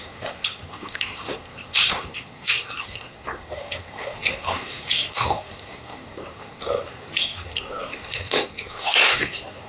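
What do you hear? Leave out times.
Close-up mouth sounds of two people chewing rice and curry eaten by hand: irregular wet smacks and clicks, some louder than others.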